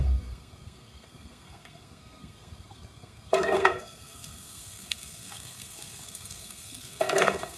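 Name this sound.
frying onions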